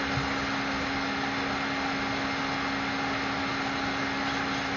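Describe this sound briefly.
Steady background hum and hiss, like a fan or air conditioning running.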